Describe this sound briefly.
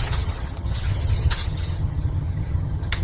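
Thin dry cane sticks clicking and tapping against each other and on a concrete floor as they are handled.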